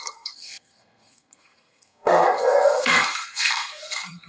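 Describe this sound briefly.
Popped popcorn poured out of a steel pot onto a ceramic plate: the kernels rustle and the pot clinks and scrapes against the plate.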